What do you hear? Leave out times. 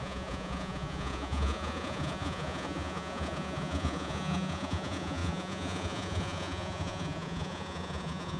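Kubota M6040SU tractor's four-cylinder diesel engine running steadily under load as it pulls a disc plough through a flooded rice paddy.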